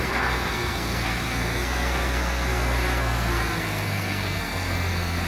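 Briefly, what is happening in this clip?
Diesel engine of a Liebherr wheel loader running as the loader drives and manoeuvres.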